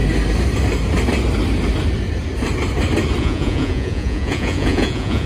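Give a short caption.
Freight train cars rolling past close by: a steady rumble of steel wheels on rail with the clickety-clack of wheels over rail joints.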